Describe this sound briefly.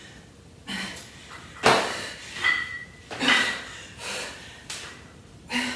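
Heavy breathing from a woman lifting a barbell.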